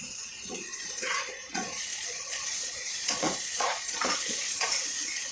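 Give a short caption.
Chopped onions, tomatoes and green chilies sizzling as they sauté in a nonstick kadai, with a steady hiss. A plastic spoon stirs them, scraping and tapping against the pan many times at an uneven pace.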